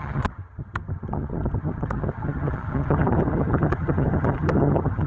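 Gusty tropical-storm wind buffeting the microphone. It drops briefly about half a second in and grows louder from about two and a half seconds in, with a few sharp ticks.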